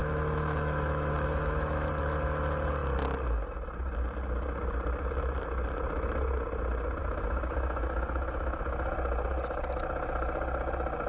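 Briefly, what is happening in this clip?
Engine of a small vehicle running under way.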